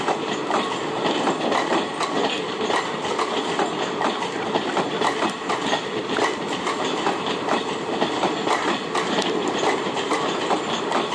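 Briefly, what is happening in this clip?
Long train of Indian Railways passenger coaches rolling steadily past close by, the wheels clicking in a continuous clatter over the rail joints.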